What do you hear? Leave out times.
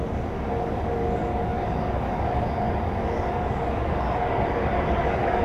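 Ilyushin Il-76TD-90 freighter's four PS-90A turbofans running at taxi power as the jet turns and rolls slowly.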